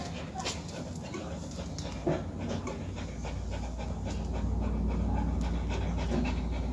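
Siberian husky panting rapidly through an open mouth while in labour. A low hum underneath grows louder about halfway through.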